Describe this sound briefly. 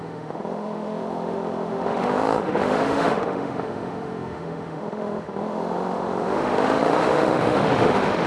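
A vehicle's engine running on the move, its revs climbing and dropping back several times as the vehicle speeds up and slows.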